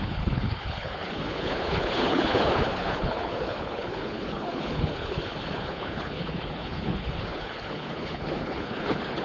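Sea waves washing against concrete breakwater blocks, with wind rumbling on the microphone; the surf swells up about one and a half to two and a half seconds in.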